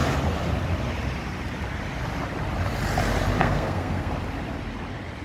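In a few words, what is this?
traffic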